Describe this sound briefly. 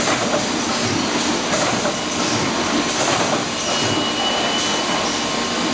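Bubble-film envelope making line running.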